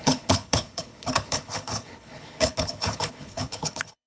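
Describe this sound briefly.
Wire whisk beating eggs into a thick batter in a clay bowl.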